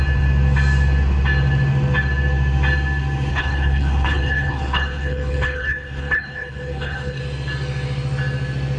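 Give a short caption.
Metrolink diesel-electric locomotive running.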